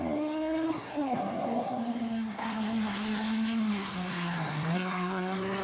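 Rally car engines at full throttle: a BMW saloon rally car pulls away with its engine pitch climbing, then dropping at an upshift about a second in. Then a Ford Fiesta rally car takes a bend with its tyres squealing and scrubbing, its engine dipping and then picking up again.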